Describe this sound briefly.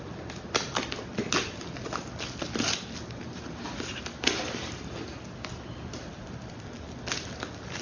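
Hands unpacking a boxed smartwatch.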